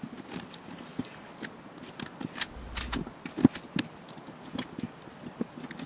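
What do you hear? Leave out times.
Utility knife cutting a thin black sheet of gasket material on a steel workbench: irregular scraping strokes and clicks.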